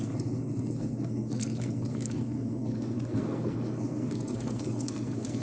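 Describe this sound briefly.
Dako 4 kg tanquinho washing clothes: the agitator disc churns soapy water and laundry in the tub, giving steady sloshing and splashing over the motor's low, even hum.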